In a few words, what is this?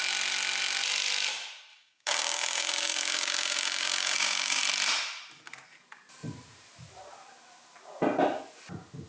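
impact driver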